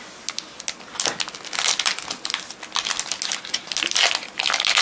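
Pokémon Sun & Moon booster pack's foil wrapper crinkling as it is handled and torn open by hand: a run of sharp crackles that grows denser and louder near the end.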